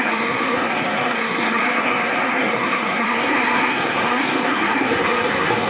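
Belt-driven wood lathe running at a steady speed, its motor humming, while a hand chisel cuts into the spinning wooden cot leg.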